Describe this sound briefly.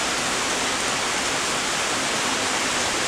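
Light rain falling steadily, an even hiss of many small raindrops.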